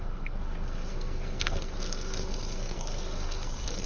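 Ice vending machine running with a steady low hum. About two seconds in, a hissing, clattering rush starts as ice pours out.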